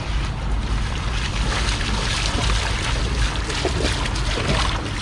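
Legs wading through shallow water, splashing in irregular strokes from about one and a half seconds in, over a steady rumble of wind on the microphone.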